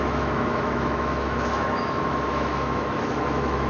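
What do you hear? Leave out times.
A sightseeing cruise boat's engine running steadily under way.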